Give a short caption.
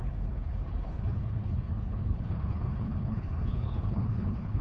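Truck engine running steadily close by: a low rumble with a faint steady whine above it, from a tow truck that is taking motorbikes away.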